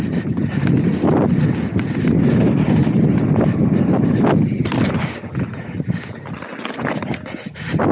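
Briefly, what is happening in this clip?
Mountain bike descending a rough dirt and root trail at speed: tyres rumbling over the ground, with frequent knocks and rattles from the bike.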